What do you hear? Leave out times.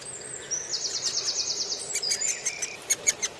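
Great spotted woodpecker nestlings calling from inside the nest hole.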